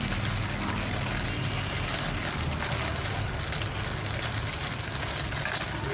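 Beef tapa sizzling in its sauce in a frying pan, with metal tongs clicking and scraping against the enamel pan now and then. It stops abruptly near the end.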